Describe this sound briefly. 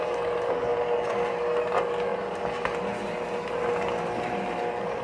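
Electric hand mixer running steadily with a constant whine, its beaters working crumbled cake and a stick of butter in a plastic mixing bowl, with a couple of light knocks of the beaters against the bowl.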